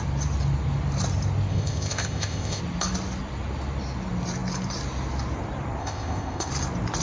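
Light metallic clicks and scrapes as a small folding backpacking stove is screwed onto a gas canister and its thin pot-support arms are handled, with one sharper click about three seconds in.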